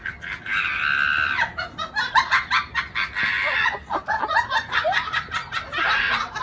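A woman laughing hard in quick, repeated high-pitched bursts.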